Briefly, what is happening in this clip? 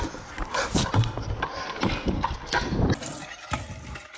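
Stunt scooter wheels rolling over concrete and rough asphalt, with several sharp clacks and knocks from landings and the deck striking the ground. The sound comes in short bursts broken by abrupt cuts.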